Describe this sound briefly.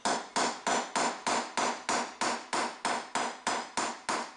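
Small hammer tapping at the float pivot pin of a 33mm Mikuni carburetor to drive it out.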